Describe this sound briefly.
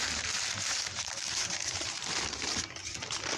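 A sheet of newspaper crinkling and rustling as it is handled and pressed by hand onto wet spray paint on a canvas. The rustling comes in several long stretches, with a run of sharp crackles later on.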